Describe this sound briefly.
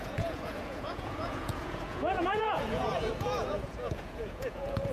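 Football players shouting to each other across the pitch.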